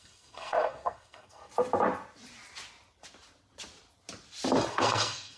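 Wooden boards being handled and shifted on a workbench: a few separate knocks and clatters, wood against wood, the loudest near the end.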